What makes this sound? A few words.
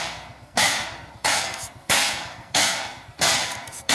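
knocks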